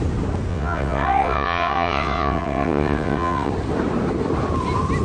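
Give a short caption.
Wind buffeting the microphone, a loud steady rumble.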